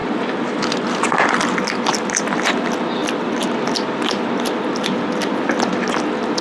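A pet animal biting and chewing live worms: one loud crunchy bite about a second in, then a run of small scattered clicks and crunches.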